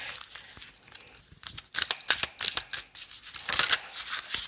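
A deck of oracle cards shuffled by hand, papery rustling and quick flicks of the cards in two bursts, about two seconds in and again near four seconds.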